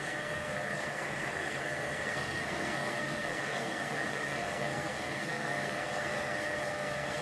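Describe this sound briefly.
Metal lathe running steadily with a high whine, its tool taking a light cut of about 0.1 mm to turn a recess into the shoulder of a locomotive axle.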